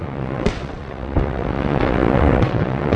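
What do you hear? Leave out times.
Aerial fireworks display.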